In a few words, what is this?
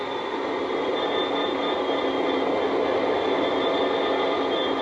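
model locomotive sound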